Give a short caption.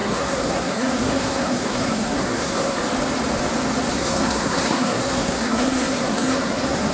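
A steady mechanical hum under a rushing hiss, with no break.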